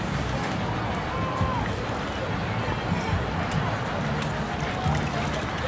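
Indistinct talking voices over a steady background of outdoor noise.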